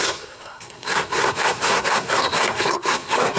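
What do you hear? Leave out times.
Handsaw cutting across a wooden log in two runs of quick, even back-and-forth strokes.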